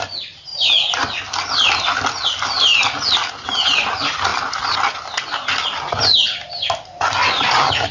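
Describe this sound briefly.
Chickens clucking and peeping, a string of short, high, falling calls repeated over and over.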